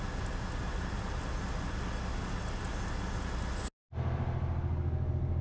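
Granular fertilizer pouring from an overhead load-out spout into a hopper-bottom trailer, a steady rushing hiss. About three and a half seconds in it cuts off abruptly, and a truck's engine is heard running steadily from inside the cab as a low hum.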